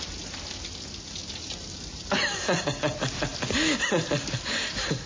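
Steady hiss of heavy rain, then about halfway through a man starts laughing loudly over it.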